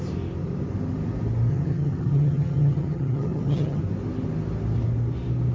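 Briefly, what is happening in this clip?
Bus engine and road noise heard from inside a moving city bus.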